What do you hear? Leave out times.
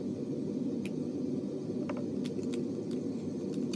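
A steady low hum runs throughout.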